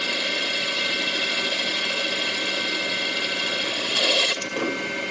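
CNC lathe turning a cast aluminium turbo compressor housing, a boring bar cutting into its inlet: a steady machine whine made of many fixed tones. A little before four and a half seconds in it briefly gets louder and rougher, and a very high whine falls in pitch and fades.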